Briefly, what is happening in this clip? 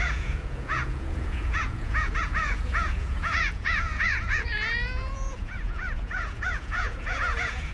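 Crows cawing in long runs of quick, harsh calls over a low, steady rumble of park background noise.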